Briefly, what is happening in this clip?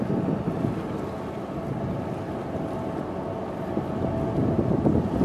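Wind buffeting the microphone, a fluctuating low rumble over a steady hum with a faint constant tone.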